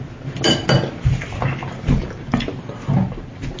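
A few light clinks of cutlery against dishes. The first, a little over half a second in, is the loudest and rings briefly; smaller taps follow over the next two seconds.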